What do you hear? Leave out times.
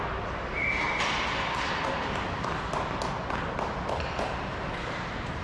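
Steady noise from game play on an ice rink.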